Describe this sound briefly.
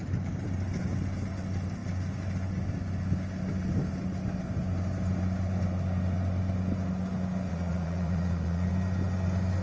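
Kubota rice combine harvester running steadily while it cuts and threshes standing rice: a constant low engine drone with the machine's mechanical noise over it.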